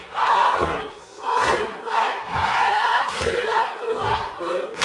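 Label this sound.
crowd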